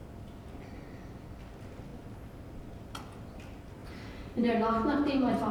neoscenes: Joseph Weizenbaum memorial
Frieder Nake's remembrance
Berlin, Germany, 13 October 2009